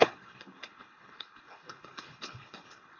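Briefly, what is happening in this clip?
Close-miked eating sounds of steamed buns being chewed, mixed with many light clicks from a spoon stirring mustard paste in a glass cup.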